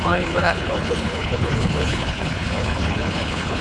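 Steady low rumble of a vehicle engine idling, with a few words of talk in the first second.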